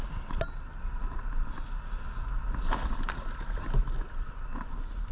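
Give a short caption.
Water sloshing and splashing around a kayak while a hooked bass is fought close to the boat.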